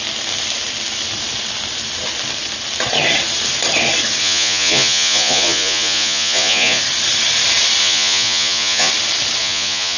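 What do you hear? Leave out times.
Drumstick (moringa) pods and potato pieces sizzling in a frying pan.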